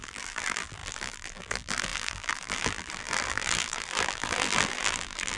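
Footsteps in rubber boots through thick dry fallen leaves, the leaves crackling and crunching underfoot; the crackling starts up about half a second in and keeps on.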